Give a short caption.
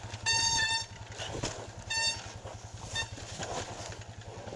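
Dirt bike engine idling with a quick, even putter while the bike creeps down a steep rocky descent. Over it come several short high squeals, some steady and some bending in pitch, like brakes held hard on the way down.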